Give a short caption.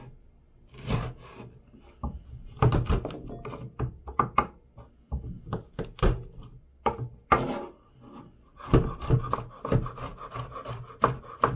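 Chef's knife cutting on a wooden cutting board.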